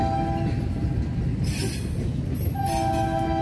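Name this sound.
train horn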